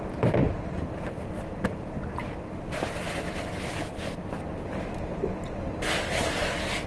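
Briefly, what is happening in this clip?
Freshly baked flatbreads handled and set down on a wooden board.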